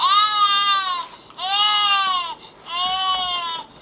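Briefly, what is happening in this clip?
Recording of a baby crying, played through a smartphone speaker.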